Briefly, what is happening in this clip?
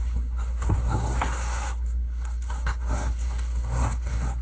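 Embroidery thread being pulled through fabric by hand, with scratchy rustling strokes and a few sharp clicks, over a steady low electrical hum.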